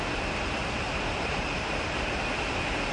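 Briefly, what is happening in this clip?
JR Central KiHa 85 series diesel multiple unit standing with its Cummins diesel engines idling: a steady low rumble.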